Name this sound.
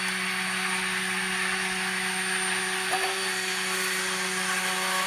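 immersion blender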